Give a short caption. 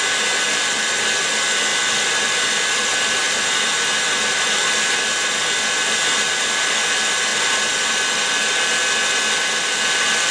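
KitchenAid Heavy Duty stand mixer running steadily, its wire whisk beating egg whites into meringue in a stainless steel bowl. It makes an even whir with a steady motor whine and holds the same speed throughout.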